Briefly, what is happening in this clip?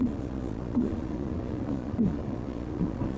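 Pen writing numbers on an interactive whiteboard: a string of short, irregular soft taps and brief scratches as the strokes are drawn.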